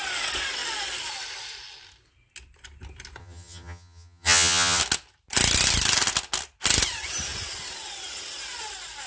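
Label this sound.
power tool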